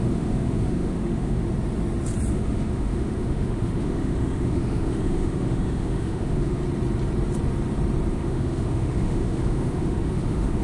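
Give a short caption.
Steady low rumble of a car cruising at highway speed, heard from inside the cabin: engine, tyre and wind noise, with a few faint ticks along the way.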